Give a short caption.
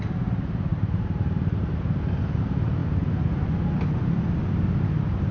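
Busy city street traffic: a steady low rumble of motorbike and car engines passing and idling at a junction.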